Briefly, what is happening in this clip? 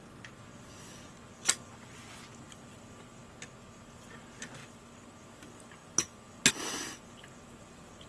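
Scattered clicks, knocks and scrapes of serving utensils handling meat on a metal wire rack.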